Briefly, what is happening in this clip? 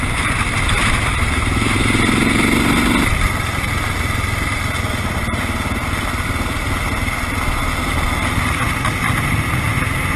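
Dual-sport motorcycle engine running at riding speed, with wind rushing over the microphone.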